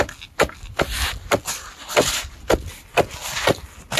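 Steel ice chisel (ice spud) chopping into thin first ice, nine sharp blows at about two a second, to open a hole for a tip-up.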